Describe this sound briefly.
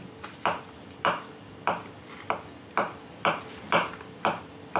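Kitchen knife chopping boiled potato on a wooden cutting board.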